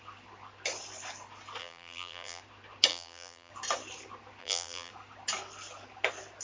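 Metal spoon stirring jaggery dissolving in water in a stainless steel pot, clinking and scraping against the pot wall about once a second, with the liquid swishing between strokes. The stirring starts about half a second in.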